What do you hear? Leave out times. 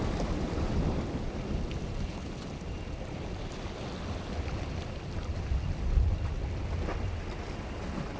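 Approaching thunderstorm.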